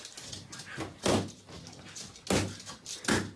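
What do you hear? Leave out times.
West Highland White Terriers popping balloons: about twenty sharp bangs at irregular intervals, some in quick pairs, with softer rustling between them.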